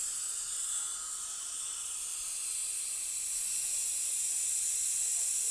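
Steady high-pitched hiss with a faint low hum beneath it, unchanging throughout, with no distinct tool clicks or knocks standing out.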